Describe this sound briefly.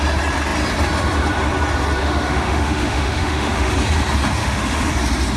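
Freight cars rolling past at close range: a steady rumble and rattle of steel wheels on the rails.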